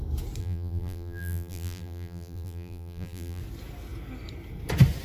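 Car engine idling, a steady low rumble heard from inside the cabin, with a few faint clicks and one loud thump about five seconds in.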